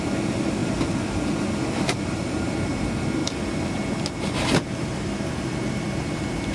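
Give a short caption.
Steady roar of an airliner cabin, heard from inside.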